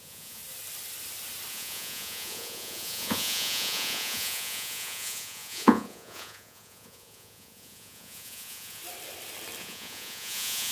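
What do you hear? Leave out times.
Hot axe blade sizzling and hissing as it melts down into an ice cream cone.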